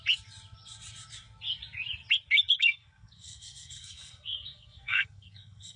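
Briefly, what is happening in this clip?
Red-vented bulbul nestlings chirping in short, scattered calls over a faint low hum.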